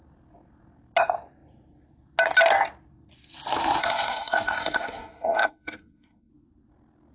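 Kitchen clatter of metal and cookware: a sharp clink about a second in, two louder clinks a second later, then about two seconds of rubbing and knocking as the camera is handled and moved, ending in two short knocks.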